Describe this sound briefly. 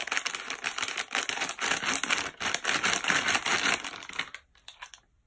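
Foil-lined pouch crinkling and crackling without a break as it is shaken and squeezed to empty protein powder into a jar.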